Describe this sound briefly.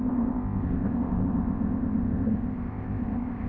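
Suzuki Ignis Sport's 1.5-litre four-cylinder through a 2.5-inch stainless steel cat-back exhaust, heard from the rear of the car under way: revs climb and fall through several gear changes.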